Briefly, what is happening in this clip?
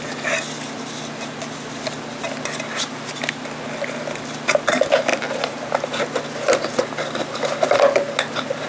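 Irregular light clicks, taps and rustles of fingers handling thin aluminium drink-can parts close to the microphone, coming in two busy spells.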